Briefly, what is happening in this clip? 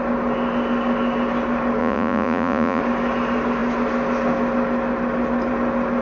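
Steady electrical hum from a stationary Shin-Keisei 200-series electric train, with a low tone and a higher one held unchanged.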